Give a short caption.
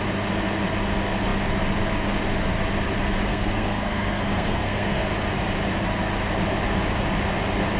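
Steady rumble and hum of a moving passenger train heard from inside the carriage, its wheels running on the rails.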